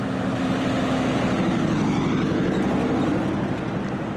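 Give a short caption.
Heavy vehicles passing on a road.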